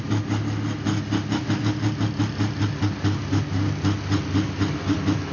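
Large diesel tractor engine idling with a steady, loping pulse, about three to four beats a second.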